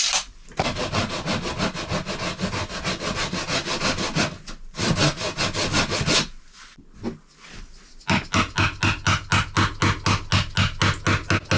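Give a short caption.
Hand woodworking on a log post: rasping.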